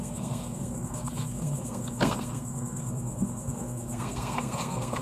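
Insects trilling steadily, a high, finely pulsing sound, over a low steady hum, with one sharp click about two seconds in.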